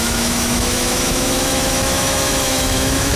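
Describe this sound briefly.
Yamaha R1 sportbike's inline-four engine under power at track speed, heard from a camera mounted low by the front fork.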